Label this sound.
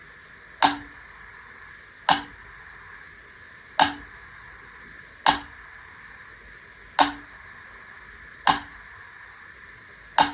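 metronome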